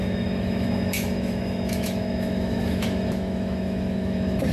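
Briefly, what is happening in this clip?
Inside an SMRT C151 metro train: steady rumble and electrical hum of the car as it draws into a station and stands.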